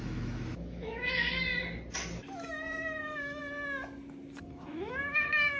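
Domestic cat meowing three times: a short meow, then a long drawn-out one, then a louder meow that rises and falls in pitch.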